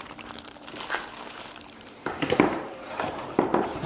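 Plastic packaging and cardboard crinkling and rustling as gaming-chair casters are handled and pulled from a small cardboard box. It comes as a series of uneven rustles, loudest about two and a half and three and a half seconds in.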